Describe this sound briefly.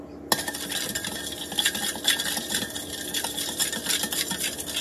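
Water poured briefly from a glass into a stainless steel bowl, a single knock.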